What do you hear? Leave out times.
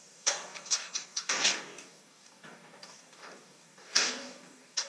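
Zero-turn riding mower's engine running steadily.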